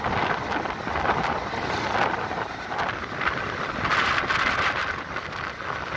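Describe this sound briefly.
Loud wind rush over a phone's microphone carried on a moving motorcycle.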